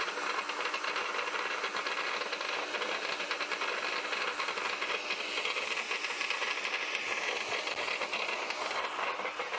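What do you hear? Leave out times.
Garden shredder running under load, grinding through a short, thick piece of plum tree branch with a steady, dense noise and fine crackle throughout.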